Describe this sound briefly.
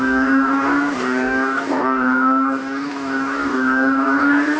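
Kintel frogs (Kaloula bullfrogs) calling from a rain puddle.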